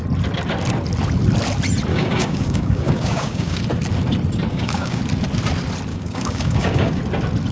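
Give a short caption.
Wind rumbling on the microphone, with intermittent crinkling of a plastic bag being handled as fish are packed into it.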